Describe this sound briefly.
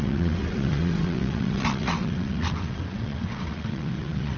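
Steady low rumble of road traffic, with a few sharp light clicks and taps scattered through it.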